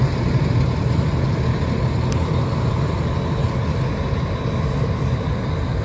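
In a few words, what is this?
bus engine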